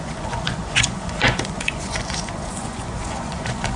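Light clicks and taps of small parts being handled at the battery compartment in the base of a Zenit-19 SLR camera: four short clicks in the first two seconds, the loudest about one and a half seconds in.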